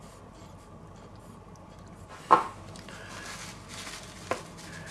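A sharp knock about two and a half seconds in, then the rustle of a paper bag of pizza seasoning being handled and shaken, with a small click near the end.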